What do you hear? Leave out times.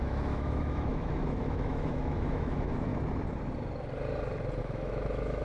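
BMW G310GS single-cylinder motorcycle engine running while riding, with wind and road noise.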